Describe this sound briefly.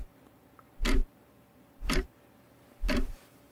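Clybot C6 Arduino robot's alarm clock sounding through its small built-in speaker.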